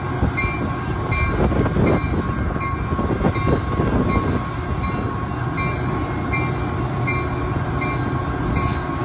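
EMD F40-series diesel locomotive running as it moves slowly past, its engine noise loudest about one and a half to four and a half seconds in. A regular higher ding repeats about every three-quarters of a second over it.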